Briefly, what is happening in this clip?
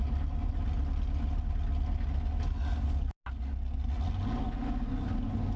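Ford F100's engine through a custom dual exhaust with Black Widow Widow Maker 10 mufflers and a stainless X-pipe, heard from inside the cab while driving: a steady low rumble.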